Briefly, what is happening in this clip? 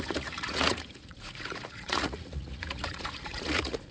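A block of red dirt being dipped and crumbled by hand in a tub of water: wet sloshing and splashing, with irregular crumbling splats as handfuls break off into the muddy water.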